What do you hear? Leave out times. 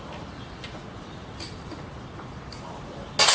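A few light metallic clinks from steel tools being handled around the lathe.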